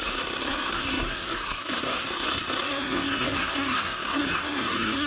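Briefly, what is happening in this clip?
Enduro motorcycle engine ridden hard along a dirt trail, heard from the rider's position: it revs up and drops back over and over as the rider accelerates and shifts.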